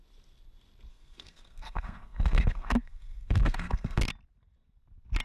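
Loud crackling and rustling of the camera microphone being handled and rubbed, in bursts from about one and a half seconds in. It cuts off abruptly for about a second, then a sharp click comes near the end.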